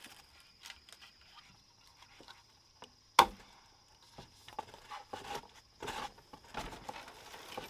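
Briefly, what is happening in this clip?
Irregular knocks and clicks of wood or bamboo being handled and struck while building.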